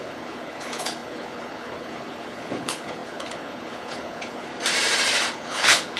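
Socket ratchet running down the camshaft housing bolts on a GM 2.4 Quad 4 cylinder head: scattered light metal clicks, then a short rasp of ratcheting about four and a half seconds in and a sharper clack just after.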